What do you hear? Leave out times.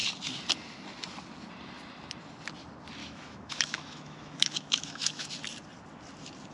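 Strips of paper-backed butyl tape being laid and pressed around a plastic RV water-fill plate: irregular crackling, scraping and clicking handling noises.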